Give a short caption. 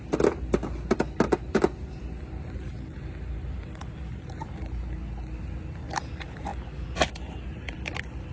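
Hands handling and opening a floral-patterned box on a wooden table.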